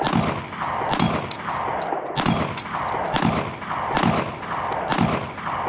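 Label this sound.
handgun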